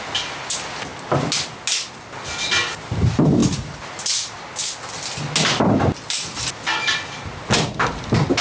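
Wooden sticks and branches knocking, cracking and clattering on a plank floor and stone hearth as kindling is gathered and laid for a fire: a long irregular run of sharp knocks.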